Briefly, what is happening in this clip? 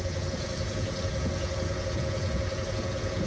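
Chapli kababs deep-frying in a large wok of oil, a steady sizzle over a low engine-like rumble with a steady hum.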